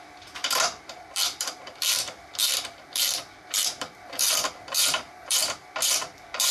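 Crescent X6 3/8-inch pass-through ratchet turning a nut along a threaded rod: about a dozen short bursts of pawl clicking, roughly two a second, one on each back-swing of the handle, starting about half a second in.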